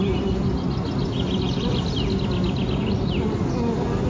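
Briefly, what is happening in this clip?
Honeybees buzzing at the entrance of their hive: a faint, steady hum of many bees flying in and out.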